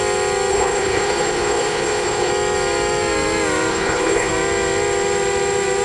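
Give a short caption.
Quadcopter's electric motors and propellers whining in flight.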